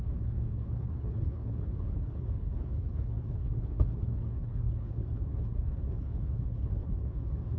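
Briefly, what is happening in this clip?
Car cruising on a highway, heard from inside the cabin: a steady low rumble of road and driving noise with no changes or distinct events.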